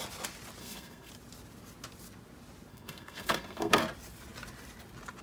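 Paper envelopes and junk-mail mailers being handled and shuffled by hand: faint rustling, with a louder rustle of paper about three and a half seconds in.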